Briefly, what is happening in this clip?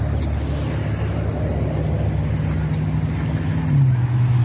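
A motor vehicle's engine running steadily at low speed.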